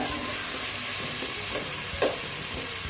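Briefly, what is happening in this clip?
Tomatoes, onion and garlic sizzling in hot oil in a pot while a metal spoon stirs them, with several sharp knocks and scrapes of the spoon against the pot.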